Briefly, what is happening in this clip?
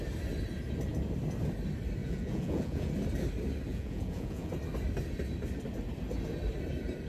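Freight cars (tank cars, boxcars and covered hoppers) rolling past close by: a loud, steady rumble of steel wheels on the rails with the clickety-clack of wheels over rail joints.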